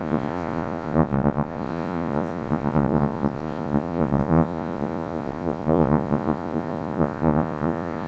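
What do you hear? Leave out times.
Fireworks going off in a dense, continuous run of overlapping bangs and crackles.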